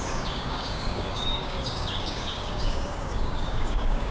Anykščių g., Kaunas, Lithuania - Calm suburban atmosphere
Calm and idyllic atmosphere in the inner city suburban neighborhood. Birds, distant traffic, one car passing by at one time, sounds of people working in the distance. Recorded with ZOOM H5.